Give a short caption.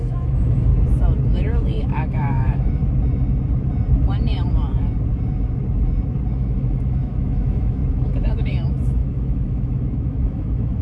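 Steady low rumble of a car heard from inside its cabin.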